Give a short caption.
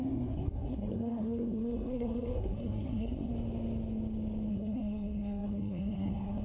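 Honda S2000's four-cylinder engine through a Mugen exhaust, heard from inside the cabin under hard driving.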